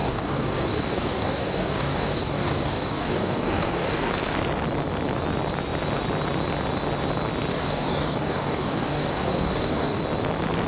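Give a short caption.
Quadcopter drone's motors and propellers buzzing steadily in flight, the pitch drifting up and down as it manoeuvres, with wind rushing over the microphone.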